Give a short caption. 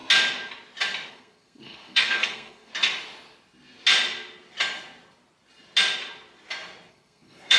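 Cable machine clinking with each rep of tricep pushdowns.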